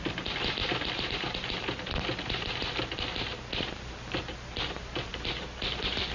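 Typewriter keys clacking in quick, irregular runs of keystrokes, with one louder knock about two seconds in.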